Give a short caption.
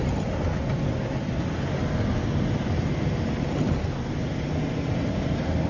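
Steady engine and road noise of a moving vehicle, heard from inside the cabin with the window open.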